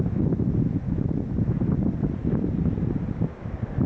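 Wind blowing across the microphone: a low, uneven rushing noise that rises and falls.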